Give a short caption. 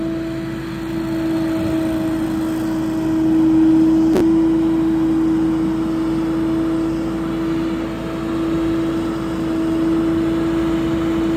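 Billy Goat P2000 stand-on leaf blower running steadily as it blows leaves: a constant engine-and-fan drone with a strong steady tone over the rush of air from the blower.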